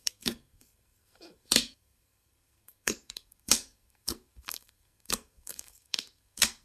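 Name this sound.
slime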